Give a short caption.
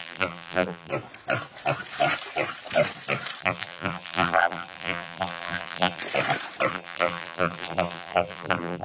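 A pig squealing and grunting in rapid, rhythmic pulses while dogs bite and hold it: the distress cries of an animal under attack.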